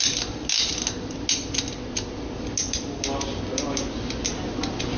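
SRAM bicycle trigger shifter, freshly reassembled with no cable fitted, worked by hand through its ratchet: about a dozen sharp clicks at uneven spacing. It is a test shift to check that the rebuilt shifter indexes properly.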